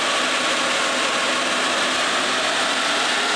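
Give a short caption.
Volkswagen Golf 6 1.4 TSI's turbocharged four-cylinder engine working under load on a roller dynamometer during a power-measurement run. Its pitch climbs slowly and steadily as the revs rise.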